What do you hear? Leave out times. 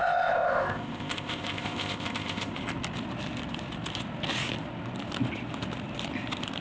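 Plastic courier mailer crinkling and rustling as it is cut open with scissors and the plastic-wrapped T-shirt pack is pulled out.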